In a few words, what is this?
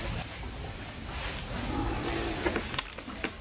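ambient noise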